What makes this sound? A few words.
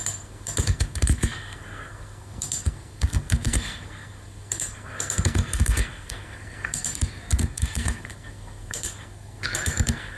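keyboard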